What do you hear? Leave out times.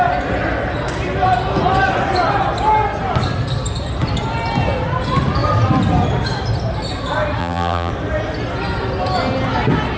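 Basketball bouncing on a hardwood gym floor during a game, with sharp impacts, over a bed of spectator voices.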